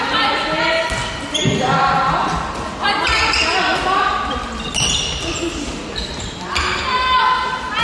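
Indoor handball play in a sports hall: shoes squeaking on the hall floor in short high-pitched squeals, the ball bouncing with sharp knocks, and players' voices calling out.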